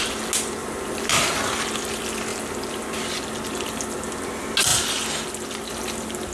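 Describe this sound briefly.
Cooking sounds at a stainless steel skillet as fettuccine is tipped in and tossed through curry sauce.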